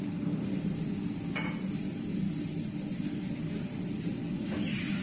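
Onions frying in a pan on a gas stove, a steady sizzle, stirred with a wooden spatula that knocks once against the pan about one and a half seconds in. A low steady hum runs underneath.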